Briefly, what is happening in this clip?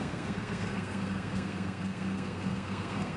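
Vehicle driving, heard from inside its cabin: a steady low engine hum under an even rushing road and wind noise, with no change throughout.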